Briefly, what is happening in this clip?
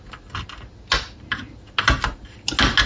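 Handling noise from parts being worked on by hand.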